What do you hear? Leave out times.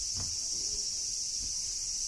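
Steady high-pitched chorus of insects buzzing in the garden trees.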